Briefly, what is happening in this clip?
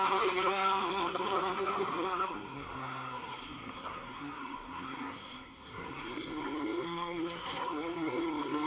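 Electric motor of a Thunder Tiger Atlantic Motor Yacht RC boat whining as the boat runs across the water. Its pitch rises and falls with the throttle.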